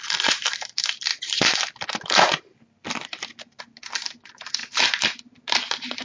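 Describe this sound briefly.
Wrapper of a pack of football trading cards torn open and crinkled by hand: a run of irregular crackling rustles.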